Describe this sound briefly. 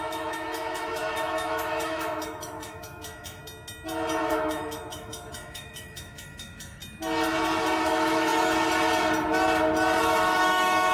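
Canadian Pacific Holiday Train locomotive sounding its horn in the grade-crossing pattern of long, long, short, long, a chord of several tones with the last blast the loudest. Under it a grade-crossing bell rings rapidly and steadily, signalling the train's approach to the road crossing.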